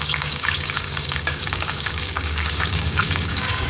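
Soaked basmati rice being poured from a steel bowl into water heating in a steel kadhai, over a steady crackle of many small clicks from the pan and a low hum.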